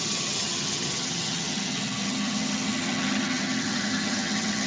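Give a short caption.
Steady din of Pinhalense coffee-processing machinery running: belt-driven fans, pre-cleaner and vibrating screens. It makes a hum with two low tones that swell and fade in turn, over a constant airy hiss.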